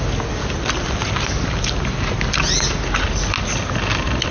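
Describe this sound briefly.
Eating sounds: scattered sharp clicks and crunches of a person chewing crispy deep-fried fish and fresh vegetables, over a low steady background.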